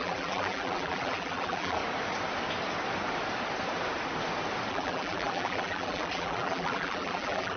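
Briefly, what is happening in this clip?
Heavy rain falling steadily on leaves and trees: a dense, even hiss at a constant level, with occasional faint drip ticks.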